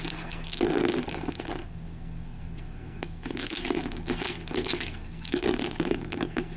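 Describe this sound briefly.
Eight small translucent plastic six-sided dice clattering as they are scooped up, rattled in the hand and tumbled onto a paperback book cover, over and over.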